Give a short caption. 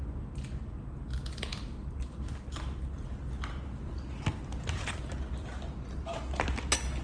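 Close-up eating sounds: chewing and biting.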